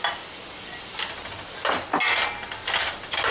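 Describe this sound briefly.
A spoon scraping and knocking against a glass bowl and a stainless steel stock pot as diced celery and onion are pushed in and stirred. It makes a few faint clicks.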